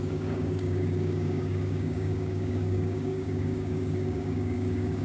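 Steady low machine hum made of several even tones, holding constant with no change in pitch or level.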